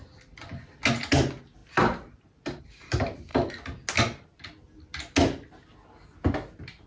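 Clamps and tools clacking and knocking against the glass rim of a large glass aquarium as they are handled: about a dozen sharp, irregular knocks.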